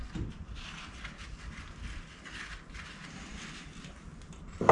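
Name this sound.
hand tools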